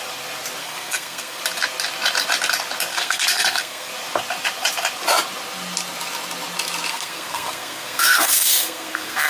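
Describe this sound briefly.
Steel bolt, washers and nut clinking and scraping as they are fitted by hand through a plywood panel, in short irregular bursts with quiet gaps between.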